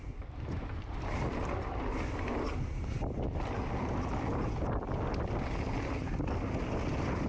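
Wind buffeting the microphone on a fast mountain-bike descent of a dirt trail, over a steady rumble of tyres on the ground and frequent short knocks and rattles from the bike over bumps.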